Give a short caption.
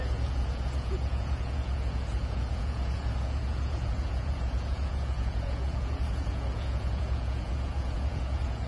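Parked fire engine running its engine, a steady low rumble that does not change.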